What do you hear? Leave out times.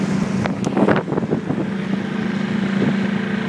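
Motorboat engine running with a steady low hum.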